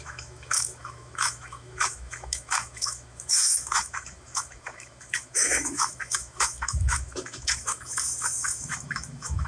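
Close-miked chewing and biting of spicy noodles and kimchi cabbage: wet mouth smacks and crunchy clicks coming several times a second.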